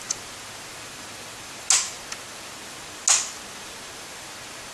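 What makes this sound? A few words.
turnout switch machine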